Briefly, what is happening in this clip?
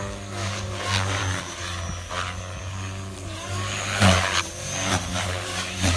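Align T-Rex 500X electric RC helicopter flying aerobatics: a steady rotor hum under a motor whine that glides up and down.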